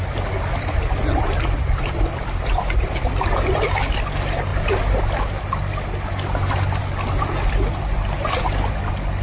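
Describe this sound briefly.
River water lapping and trickling among the rocks at the bank, with scattered small ticks and splashes, over a steady low rumble.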